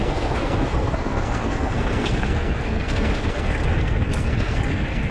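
Steady, loud wind buffeting on the rider's camera microphone as a mountain bike rolls along a dirt trail, with a deep rumble and a few scattered sharp clicks.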